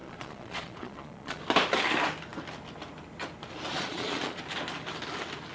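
Gift wrapping paper being torn off a large box: a short rip about one and a half seconds in, then longer tearing and rustling through the second half, with small crackles in between.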